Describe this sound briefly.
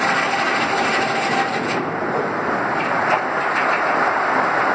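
Steam-powered circular sawmill running: a steady mechanical din from the saw rig and log carriage.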